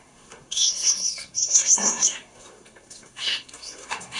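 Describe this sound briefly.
Java sparrow singing: a long run of quick clicking and wavering chirps.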